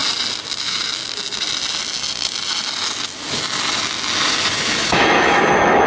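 Electric arc welding: the arc crackles and hisses steadily for about five and a half seconds, then stops, and a sudden louder rushing noise takes over near the end.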